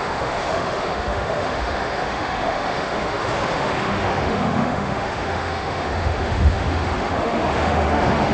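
Steady rushing roar of a handheld propane torch burning roots out of an asphalt crack, mixed with traffic noise from a busy road. A short low thump comes about two-thirds of the way through.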